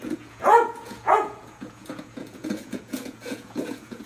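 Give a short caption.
Airedale terrier puppy barking.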